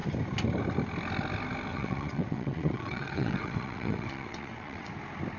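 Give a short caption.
Diesel engine of a CAT backhoe loader running hard, its speed rising and falling, while its crusher bucket takes in and breaks rock.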